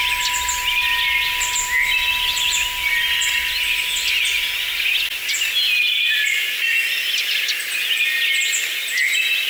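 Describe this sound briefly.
A chorus of songbirds, many overlapping chirps, trills and whistles, with a steady high tone underneath.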